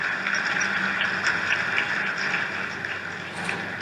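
Audience applauding, a dense patter of clapping that starts to fade near the end.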